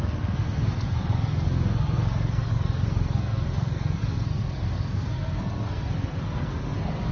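Steady low rumble of outdoor background noise with a faint hiss above it and no distinct events.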